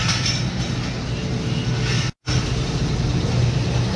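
Suzuki Mehran's 800cc three-cylinder engine running at low speed, a steady low hum, as the car pulls slowly onto a wheel-alignment pit. The sound cuts out briefly about two seconds in.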